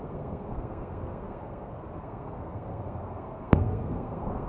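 Aerial firework shells bursting in the distance: two sharp booms about four seconds apart, each followed by a rolling rumble of echo, over steady background noise.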